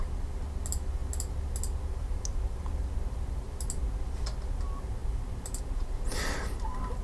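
Computer mouse clicking, a scattering of single and paired clicks, over a steady low hum.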